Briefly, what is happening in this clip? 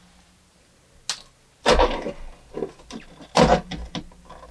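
Hard plastic parts of a toy dishwasher knocking and clicking as they are handled and its buttons are pushed out from the back.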